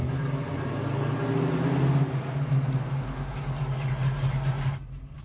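1965 Mustang's cammed 289 V8 running through long-tube headers, an X-pipe and Black Widow Venom 250 mufflers, a steady low exhaust drone while driving. It cuts off suddenly about five seconds in, leaving a faint click near the end.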